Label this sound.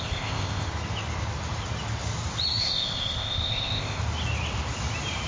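bird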